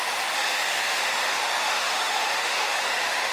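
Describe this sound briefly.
Handheld electric hair dryer running steadily, a continuous rush of blown air with a faint high whine in it.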